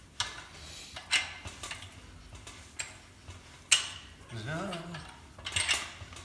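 Irregular metal clicks and clinks from the threaded adjuster of a galvanised steel boat cradle being screwed in by hand. A short low hum of a voice sounds about four and a half seconds in.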